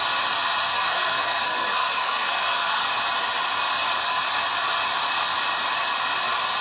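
Steady hiss of a compressed-air blast on a CNC vertical machining center during its automatic tool change, starting and cutting off abruptly.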